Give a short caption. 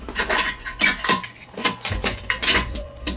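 Sheet-metal bracket over a TV's T-Con board clinking and rattling against the TV's steel back chassis as it is worked loose and lifted out: a string of sharp metallic clicks and scrapes.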